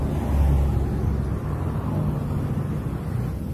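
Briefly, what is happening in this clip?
Road traffic passing close by: a steady tyre and engine rush.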